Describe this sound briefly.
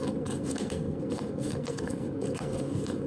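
Folded paper instruction leaflet being handled.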